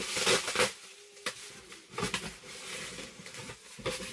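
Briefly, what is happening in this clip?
Packaging handled while a box is unpacked: plastic and cardboard rustling and crinkling in irregular bursts.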